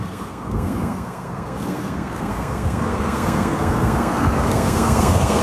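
Low rumble of road traffic picked up on a phone microphone, slowly growing louder.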